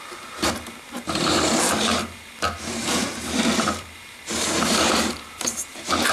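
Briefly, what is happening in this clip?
Hands handling a cardboard toy box and a small plastic toy washer: irregular rustling, rubbing and scraping noises that come in short bursts with quiet gaps.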